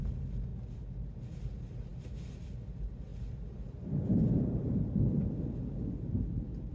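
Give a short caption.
Severe thunderstorm wind buffeting the microphone as a steady low rumble.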